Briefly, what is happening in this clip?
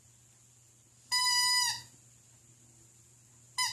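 Dog whining.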